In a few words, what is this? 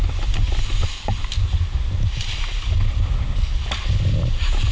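hand saw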